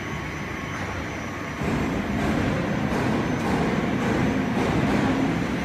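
GFJ-22 high speed disperser running, a steady mechanical drone that grows louder about one and a half seconds in.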